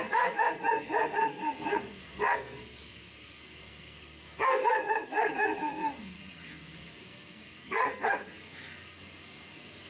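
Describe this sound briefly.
A dog barking in repeated bouts of several quick barks.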